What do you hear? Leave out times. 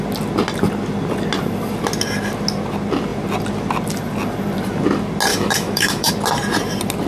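Chewing a mouthful of salad, with a metal fork tapping and scraping in a plastic bowl.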